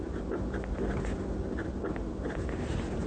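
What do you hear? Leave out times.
Steel medium nib of a cheap fountain pen writing numerals on notepad paper: a string of short, irregular scratches and ticks as each stroke starts and ends, over a low steady hum.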